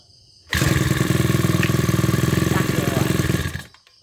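Robin 27cc four-stroke brush cutter engine pull-started, fitted with automatic decompression. It catches and runs loudly for about three seconds, then stops suddenly.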